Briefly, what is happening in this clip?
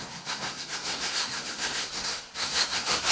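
Quick back-and-forth rubbing strokes over the paper transfer tape of a vinyl wall decal, burnishing it onto the painted wall, with two short pauses.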